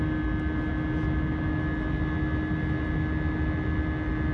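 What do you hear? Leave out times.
Airbus A320's IAE V2500 turbofan engines at climb power after takeoff, heard inside the cabin beside the wing: a steady rush of engine and air noise with a constant low hum and a higher whine, unchanging.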